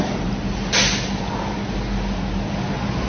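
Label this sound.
eating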